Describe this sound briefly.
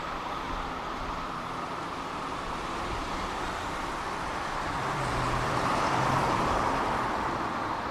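A city bus approaches and drives past.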